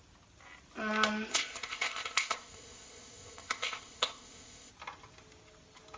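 Clear hard-plastic camera case being handled and pried at with fingers: scattered light clicks and taps of plastic, the loudest about two and a half seconds in. A short hummed vocal sound about a second in.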